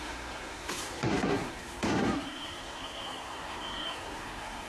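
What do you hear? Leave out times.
Loud, heavy breathing from the man being massaged.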